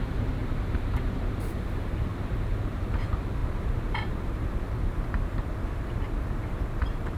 cologne, maybachstrasse, grosse schaukel
nachmittags- schritte in kies, schwingen auf grosser synchronschaukel, im hintergrund ballschüsse gegen hauswand
soundmap nrw - social ambiences - sound in public spaces - in & outdoor nearfield recordings